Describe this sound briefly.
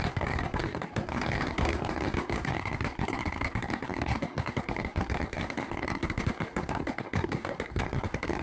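A string of small firecrackers going off.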